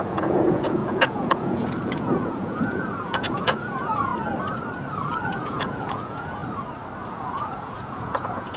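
An emergency-vehicle siren sweeping quickly up and down, about two sweeps a second, from about one and a half seconds in, over scattered sharp clicks and taps with a louder double click near the end.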